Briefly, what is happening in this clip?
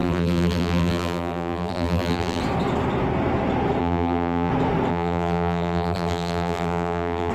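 Interior noise of a Mercedes-Benz Conecto NGT city bus under way: its M 936 G natural-gas engine and running gear make a steady drone whose pitch shifts a couple of times, with road noise.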